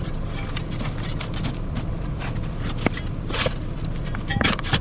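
A vehicle engine idling steadily, with scattered clicks and scrapes over it, the biggest cluster near the end.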